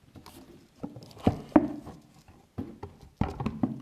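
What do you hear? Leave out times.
Hands handling a watch presentation box on a table: scraping and rustling with several sharp knocks and clicks.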